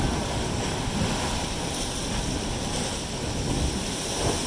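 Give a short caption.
Ocean surf surging and churning through a narrow rock channel.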